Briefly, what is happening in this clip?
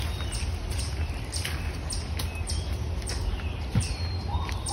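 Footsteps crunching through dry fallen leaves at a walking pace, with faint bird chirps.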